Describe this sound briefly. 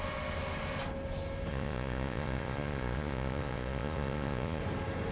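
M270 MLRS tracked launcher's diesel engine running steadily, with a steady whine over the engine noise.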